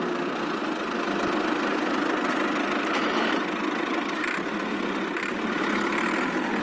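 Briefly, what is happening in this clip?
Tractor-style engine running steadily with a rattly, knocking chug and no deep bass, the running sound of a miniature toy tractor pulling a trailer.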